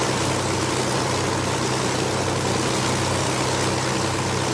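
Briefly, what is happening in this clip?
Twin Rolls-Royce Merlin V-12 engines of a de Havilland Mosquito running together with propellers turning, steady, with no change in speed and a regular low throb.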